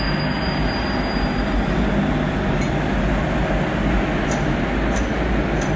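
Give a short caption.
Indian Railways electric freight locomotive and loaded flat wagons rolling slowly past, a steady rumble and hiss.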